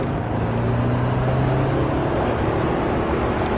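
VW Beetle's air-cooled flat-four engine running steadily with road noise, heard from inside the cabin at low road speed, a steady low hum.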